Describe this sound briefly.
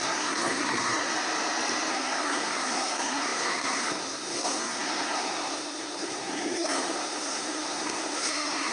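Vacuum cleaner running steadily with a crevice nozzle on its hose, a constant motor hum under a rush of air. Frequent sharp ticks and rattles run through it as torn paper scraps are sucked up and the nozzle knocks against the rug and floor.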